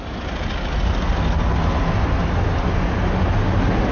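City street traffic noise: a steady low rumble of passing vehicles that fades in over the first second.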